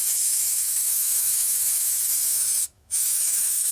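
Aerosol can of brake parts cleaner spraying in a steady hiss, washing grime off the drum-type parking brake shoes; the spray stops briefly about three seconds in, then starts again and cuts off just before the end.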